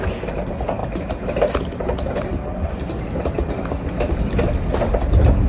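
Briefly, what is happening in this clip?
Typing on a laptop keyboard: quick, irregular key clicks.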